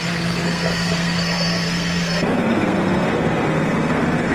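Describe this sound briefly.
A parked jet aircraft's engines running with a steady high whine of several tones over a low hum, with murmured greeting voices.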